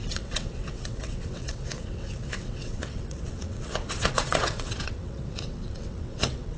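Tarot cards being shuffled by hand: a run of light, quick card clicks and flutters, thickest near the start and again about four seconds in, over a low steady hum.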